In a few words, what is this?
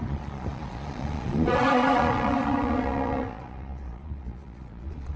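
vehicle horn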